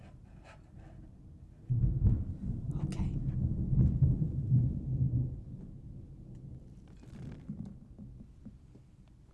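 Loud, muffled rumbling of a cup being handled right up against the microphone. It starts about two seconds in and lasts about three and a half seconds, with a light knock partway through, then gives way to faint handling sounds.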